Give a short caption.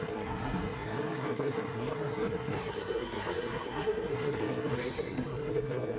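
Queensland Rail ICE electric train set pulling into the platform, its wheels squealing in many short high-pitched bursts over a steady hum. It grows louder as the cars draw alongside.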